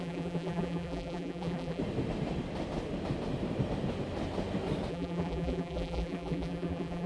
Traffic Sound, Train traveling through the sound, Beside the railway tracks
Zoom H2n MS+XY
Yuli Township, Hualien County, Taiwan, October 2014